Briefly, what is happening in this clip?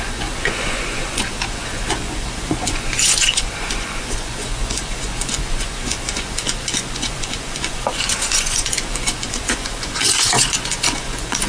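Light metallic clinking and jingling of a small hand tool on a dangling ring against a brass lamp and its gimbal ring as the ring's screws are tightened by hand. Scattered clicks.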